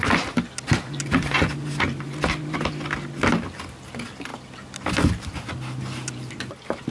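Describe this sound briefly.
Cats' paws batting and scuffing at a cardboard play box with holes and at a fluffy wand toy, in a string of irregular taps and scratches.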